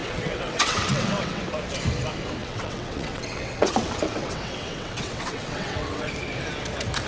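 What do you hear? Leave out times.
Indoor badminton hall.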